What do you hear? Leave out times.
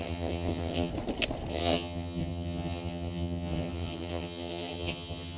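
Mountain bike riding slowly over loose rock and roots: a steady noise of tyres rolling on gravel and scree, with scattered sharp clicks and knocks from stones and the bike.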